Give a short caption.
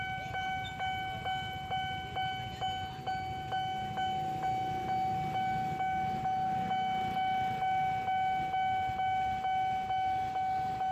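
Railway level-crossing warning bell ringing in a fast, even repeat of one pitched tone, sounding because a train is approaching.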